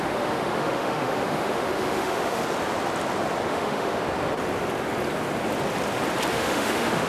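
A steady, even rushing noise with no clear tone in it.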